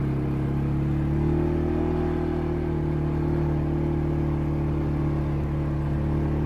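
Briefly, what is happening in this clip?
A CFMoto CForce 500 ATV's single-cylinder engine running as the quad drives the trail.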